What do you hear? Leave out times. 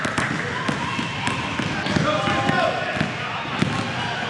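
Several basketballs being dribbled on a gym floor at once: a dense, continuous patter of overlapping bounces, with children's voices over it at times.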